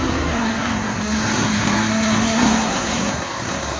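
A motor vehicle's engine running close by on the street, growing louder toward the middle and falling away near the end as it passes.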